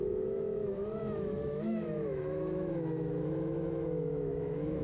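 Brushless motors and propellers of a Diatone Crusader GT2017 FPV racing quadcopter, heard from its onboard camera: a loud buzzing whine that dips in pitch at the start and rises slightly about one and two seconds in as the throttle changes, otherwise holding fairly steady.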